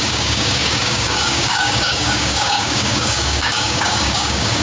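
Cooked rice spooned into a hot oiled frying pan, the pan sizzling steadily over a constant low rumble.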